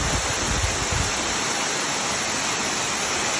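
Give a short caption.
Waterfall crashing into its plunge pool.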